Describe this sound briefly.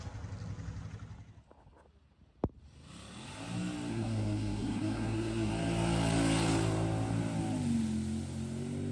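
Yamaha Wolverine side-by-side's 1000 cc parallel-twin engine revving and pulling, its pitch rising and falling, in several separate stretches with short lulls between.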